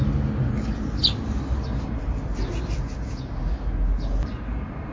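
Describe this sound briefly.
Steady low traffic rumble of an urban rooftop, with a few short high chirps from Eurasian tree sparrows.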